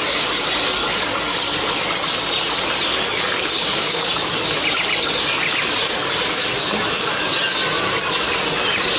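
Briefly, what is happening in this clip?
Nature soundscape of many small birds chirping and twittering over steady trickling water.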